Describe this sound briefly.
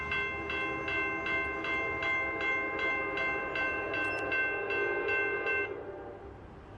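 A car passes.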